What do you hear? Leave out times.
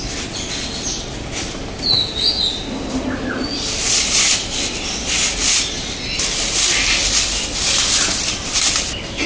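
Strips of plastic on a stick toy rustling and crinkling in repeated short bursts as they are waved and batted, with small birds chirping briefly now and then in the background.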